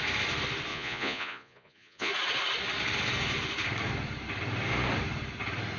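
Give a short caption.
Honda Vario 110 scooter's single-cylinder four-stroke engine started on the electric starter through a jumper wire that bypasses the weak starter relay.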